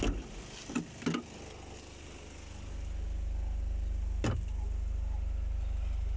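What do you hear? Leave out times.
Insulated cargo door of a refrigerated van being handled.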